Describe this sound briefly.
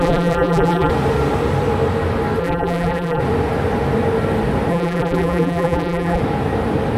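Class 060-EA electric locomotive pulling a train out of the station.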